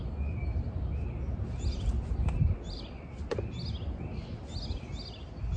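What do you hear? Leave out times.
Outdoor ambience with a low steady rumble and small birds chirping over and over.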